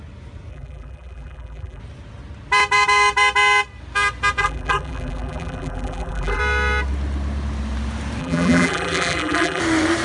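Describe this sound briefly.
A procession of muscle cars driving past close by, engines rumbling and revving as each one goes by. Car horns honk.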